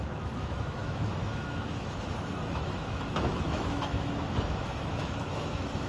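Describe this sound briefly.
Caterpillar 395 excavators and haul trucks running, a steady low diesel rumble.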